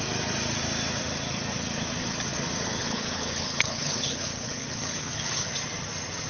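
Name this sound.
traffic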